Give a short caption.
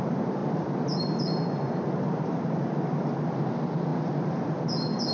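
Steady road traffic noise, with a bird giving short high calls.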